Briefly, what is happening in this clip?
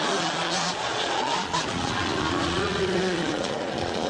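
A pack of 125cc two-stroke motocross bikes racing, many engines revving together with pitches rising and falling.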